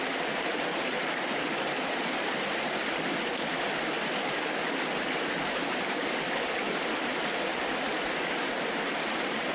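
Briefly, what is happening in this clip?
Shallow, fast-flowing river running over stones.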